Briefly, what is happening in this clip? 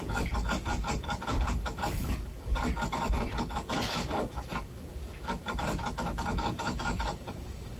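Hamster licking the metal spout of a water bottle.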